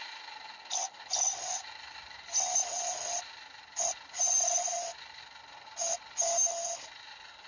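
DJB Engineering manual steam whistle on a Roundhouse Katie live-steam locomotive, blown in seven short blasts: a brief toot, then a longer blast, three times over, with one more toot at the start. The blasts are mostly hiss with a weak whistle note coming through, as the freshly cleaned whistle clears condensation and warms up. Between blasts, the locomotive runs steadily.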